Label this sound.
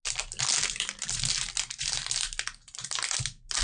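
plastic wrapper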